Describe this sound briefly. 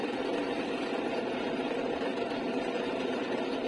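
Bench drill press motor running steadily while its bit cuts into a wooden board that is slid sideways under it, clearing a shallow recess.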